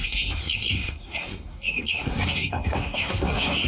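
Chickens clucking in the background, a steady run of short, repeated calls.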